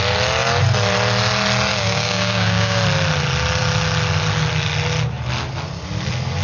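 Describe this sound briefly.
Several demolition derby cars' engines running hard at once, revving up and down as the cars accelerate and reverse on the dirt, with a few sudden knocks.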